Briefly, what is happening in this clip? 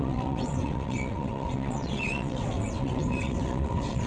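Inside a Kawasaki–Nippon Sharyo C151 MRT electric multiple unit in motion: steady rumble of the wheels on the rails, with a steady high whine running through it.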